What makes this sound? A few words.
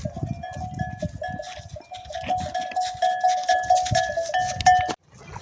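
sheep bell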